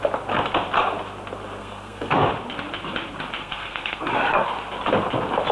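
A few light clicks, then a door banging shut, followed by quick irregular footsteps on a hard floor.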